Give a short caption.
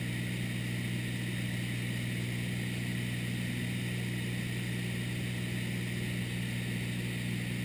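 Single-engine light aircraft's piston engine and propeller running steadily in flight, heard from inside the cabin as a constant low hum with a wash of engine and wind noise.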